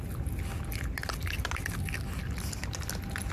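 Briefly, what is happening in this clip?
Raccoon dogs crunching scattered dry food pellets and padding over gravel.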